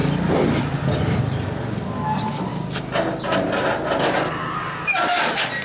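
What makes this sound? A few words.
motorcycle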